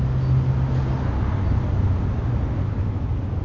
windy night at a terrace, Neuquén, Argentina
neuquén, wind, terrace, airplane, cars
20 January, 22:00